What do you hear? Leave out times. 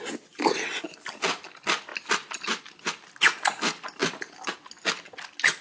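Close-miked eating sounds: wet slurping, lip-smacking and chewing clicks as a person eats spicy beef small-intestine hot pot mixed with rice.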